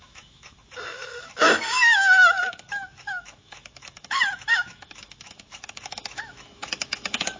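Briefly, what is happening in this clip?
Table alarm clock ticking steadily.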